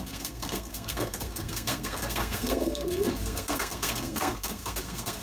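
Racing pigeons cooing softly in a small loft, with scattered light clicks and taps and one sharper click about four seconds in.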